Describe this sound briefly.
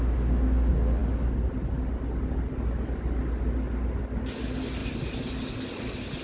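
Three-car Taiwan Railway DRC1000-series diesel railcar set pulling away.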